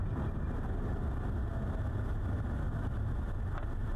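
A car driving at road speed, heard from inside the cabin: a steady, loud rumble of road, wind and engine noise.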